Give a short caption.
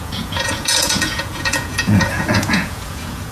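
Metal clicks and clinks from bolts and the aluminium clutch cover being handled as the cover is offered up to a BMW K1200R engine.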